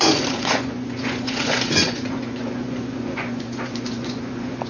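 Plastic packaging crinkling and rustling, with a few light clicks, as bagged shelf parts and plastic-wrapped metal poles are handled. The sharpest crackle comes right at the start and another about two seconds in, over a steady low hum.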